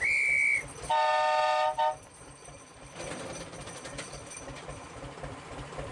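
A short single-note whistle blast, then a horn blast of about a second from a Hudson-Hunslet diesel locomotive on a 2 ft gauge line: the departure signal. About three seconds in, the locomotive's diesel engine picks up and runs louder.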